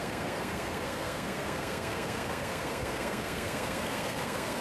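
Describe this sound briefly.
Ocean surf breaking on a beach.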